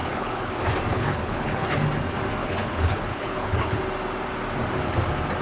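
Tractor running while digging: a steady engine sound with uneven low pulses and a few sharp clicks.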